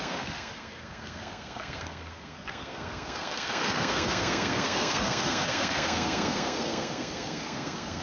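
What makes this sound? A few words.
ocean waves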